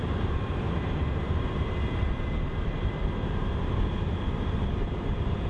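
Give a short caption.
Claas Lexion 8900 combine harvester working under load while harvesting: a loud, steady mechanical din from its Mercedes-Benz six-cylinder diesel and its threshing and straw-spreading machinery, with several steady whining tones on top.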